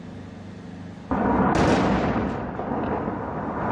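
Demolition blast of explosive charges set around a large building: a sudden loud boom about a second in, loudest a moment later, then a long rolling rumble as the structure comes down.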